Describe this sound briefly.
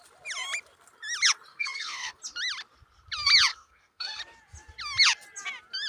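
Jungle babblers calling at the nest.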